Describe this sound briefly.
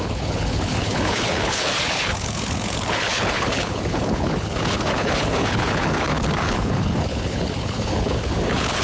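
Harley-Davidson chopper motorcycles running with a deep low rumble.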